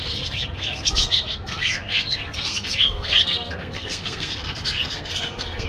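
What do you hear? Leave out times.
A flock of budgerigars chattering: many short, high chirps and squawks overlapping without a break.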